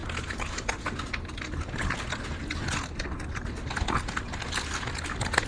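People eating ice cream up close: a quiet, irregular run of small mouth clicks and smacks, mixed with light taps and rustles from spoons, cups and wrappers.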